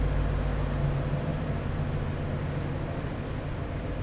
under Jannowitzbrücke, Berlin - standing still
Sonopoetic paths Berlin
Berlin, Germany, 3 September